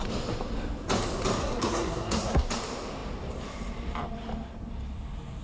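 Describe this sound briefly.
Steady rumble with irregular knocks and clatter from an airsoft player on the move, his footsteps and gear picked up by a helmet-mounted camera.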